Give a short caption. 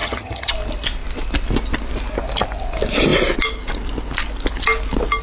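A person eating close to the microphone: repeated chewing and crunchy bites, with utensils clinking against dishes now and then.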